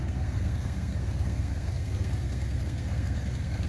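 A steady, low engine drone running at an even pace throughout, with no change in speed.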